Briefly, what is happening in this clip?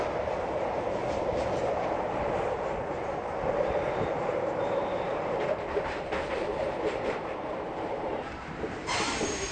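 Passenger train running over a river bridge, heard at an open coach door: a loud, steady rumble of wheels on rails with a stream of rail-joint clacks.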